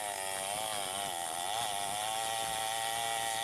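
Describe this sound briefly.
Two-stroke petrol chainsaw running at high revs while ripping lengthwise through a coconut palm log. Its engine note wavers up and down as the load changes, and it dips briefly a few times.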